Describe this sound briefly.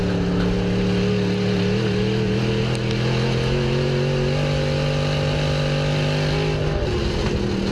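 IMCA stock car's V8 engine at racing speed, heard from inside the cockpit: held at high revs down the straights.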